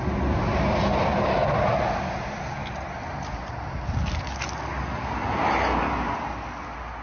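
Road traffic passing: the tyre and engine noise of one vehicle swells and fades about one and a half seconds in, then a second, quieter one passes about five and a half seconds in, over a steady low rumble.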